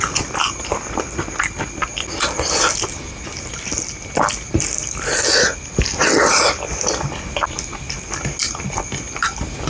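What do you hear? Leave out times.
Close-up eating sounds of rice, dal and fried fish eaten by hand: chewing, lip smacks and fingers working rice on the plate, with a few short louder bites.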